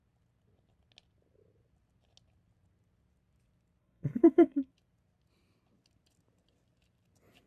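A few faint ticks from a golden hamster nibbling at its food. About three and a half seconds in comes a person's brief voiced exclamation, the loudest sound.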